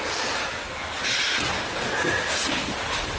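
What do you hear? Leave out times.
Grappling on gym mats: irregular scuffs and thuds of bodies moving.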